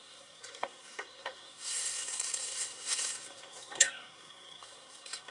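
A metal serving spoon clinking and scraping in a cast-iron Dutch oven as potatoes are dished out. There are a few light clicks, then a scraping rustle lasting about a second and a half, then a sharper ringing clink about three and a half seconds in, all over a steady high-pitched tone.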